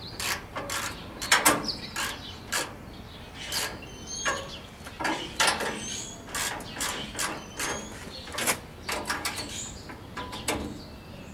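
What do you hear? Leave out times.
Hand socket ratchet with a size 11 socket clicking in short runs, with scattered metal clicks and knocks, as nuts are hand-tightened on a gas grill's steel frame.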